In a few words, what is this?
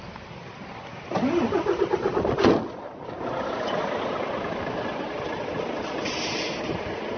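van engine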